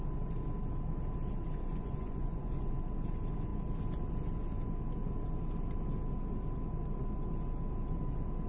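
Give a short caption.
Steady cabin noise inside a stationary car with its engine running: an even low rumble with a thin steady high tone over it.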